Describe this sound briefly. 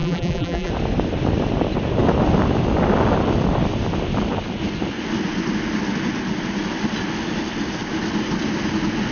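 Dog sled gliding over packed snow: the runners give a continuous rumbling scrape.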